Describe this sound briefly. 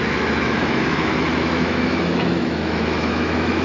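Diesel engines of two Massey Ferguson tractors running steadily as they push chopped corn silage on the bunk, one driving close by into the pile.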